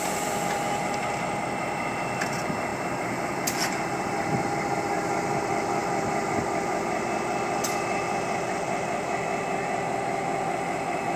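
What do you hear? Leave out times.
Diesel locomotive rolling slowly through a crossing, its engine running steadily.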